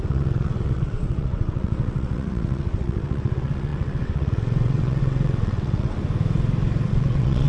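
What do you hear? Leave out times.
Motor scooter engine running steadily as it rides through city traffic, with a low, even drone under tyre and street noise.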